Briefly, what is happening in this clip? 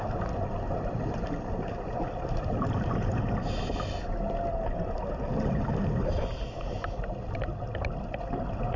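Scuba diver breathing through a regulator underwater.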